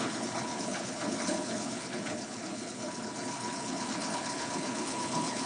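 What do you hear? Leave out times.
Ōigawa Railway ED90 rack electric locomotive standing close by, running with a steady hum and a thin, steady high whine.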